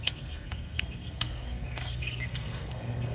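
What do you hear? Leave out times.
Metal spoon clinking and scraping on ceramic plates during eating, in short scattered clicks, with bird calls in the background.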